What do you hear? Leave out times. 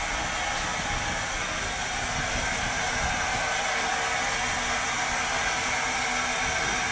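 Steam tank locomotive standing at the platform and hissing steam steadily.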